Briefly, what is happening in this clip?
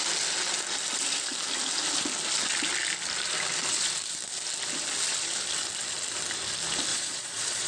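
Fish steaks shallow-frying in hot oil in a pan, a steady sizzle throughout, with a few light scrapes of a metal spatula against the pan.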